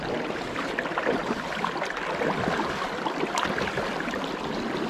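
Shallow river water running steadily around a wading angler's hand, with small splashes and trickles, as a brown trout is held in the current and released.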